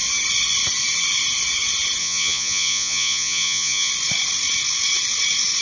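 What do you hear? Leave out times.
Steady high-pitched drone of a chorus of forest insects.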